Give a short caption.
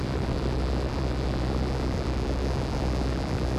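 Camera drone's propellers heard close up.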